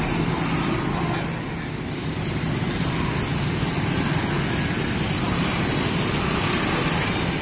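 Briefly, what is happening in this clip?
Steady street traffic noise, mostly motorbikes and scooters streaming past with the odd car, a continuous engine and tyre hum.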